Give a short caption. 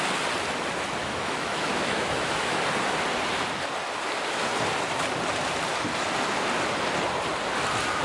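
Rushing white water of a river-rapids ride churning around a round raft as it drifts down the channel, a steady rush.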